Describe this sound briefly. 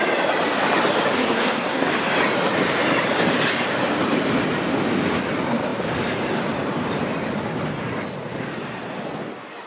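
A double-stack container freight train passing close by, its wheels rumbling and clacking over the rails with thin, high wheel squeals now and then.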